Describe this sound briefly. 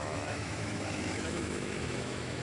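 Road traffic passing close by: motorcycles, cars and buses going past with steady engine and tyre noise, swelling as vehicles pass.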